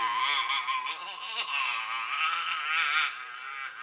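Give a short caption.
Several young men's voices yelling a long, drawn-out "Whassuuup!" together over the phone, the pitch wavering up and down.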